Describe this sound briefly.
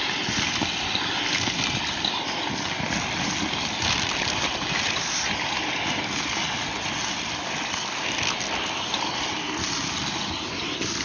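Shark vacuum running with its crevice tool sucking up dirt and small hard debris, which crunches and rattles rapidly up the wand.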